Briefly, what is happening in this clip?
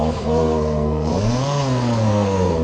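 Chainsaw engine revving.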